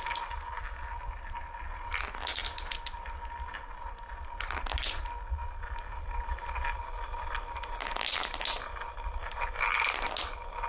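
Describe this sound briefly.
Wooden balls rolling round a wooden funnel bowl, a steady rumble.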